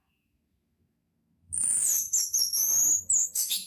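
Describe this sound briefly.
Orange-headed thrush (anis merah) singing loudly: four phrases of quick, high warbling whistles.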